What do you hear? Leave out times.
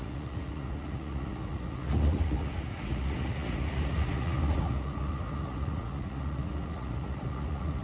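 Running noise of a JR Central 313 series electric train heard from inside the car: a steady rumble of wheels on rail.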